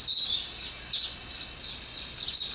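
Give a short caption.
Small garden songbirds chirping.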